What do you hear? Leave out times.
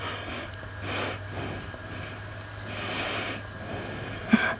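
A person breathing and sniffing close to the microphone.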